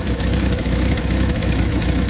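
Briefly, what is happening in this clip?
1980 Ford 300 inline-six engine running at a fast idle on a makeshift fuel supply, its throttle wedged slightly open. The engine speed rises and eases a few times.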